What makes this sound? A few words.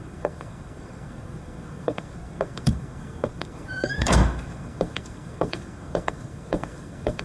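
door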